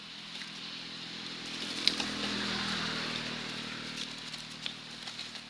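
A passing engine, growing louder to a peak about two and a half seconds in and then fading away, with a few light clicks near the start and end.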